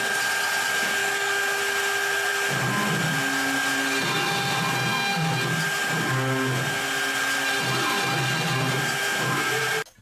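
CNC router spindle running with a steady high whine while a V-bit carves into plywood. From about two and a half seconds in, the Nema 34 stepper motors add low tones that jump up and down in pitch as the machine moves the bit through the cut. The machine sound cuts off about nine and a half seconds in.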